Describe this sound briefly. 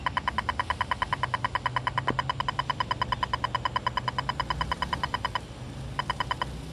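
Audible signal of a Singapore pedestrian crossing push-button unit.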